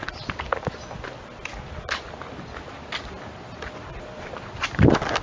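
Footsteps on muddy, gravelly ground, a scatter of soft irregular crunches. Near the end come a couple of much louder sounds.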